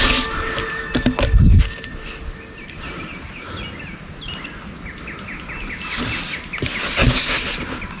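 Mountain bike trail-riding noise: a rush of noise and clicks at the start, a loud low thump just before one and a half seconds in and another about seven seconds in. Between them a bird chirps repeatedly.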